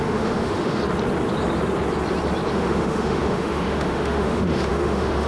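Honeybees from an opened hive buzzing in a steady, many-voiced drone.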